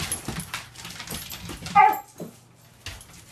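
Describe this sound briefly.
Dogs scrabbling after a laser dot on a tiled floor.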